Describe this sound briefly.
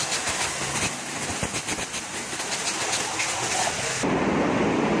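Water spray hitting a car's AC condenser and bumper grille, a steady hiss with spatter.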